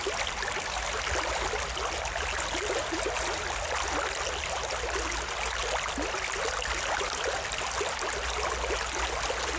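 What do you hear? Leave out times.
Shallow stream running over stones and riffles, a steady rushing and trickling, with a low steady rumble underneath.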